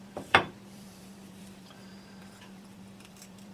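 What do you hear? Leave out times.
Fire-damaged glazed ceramic shards clicking as they are handled.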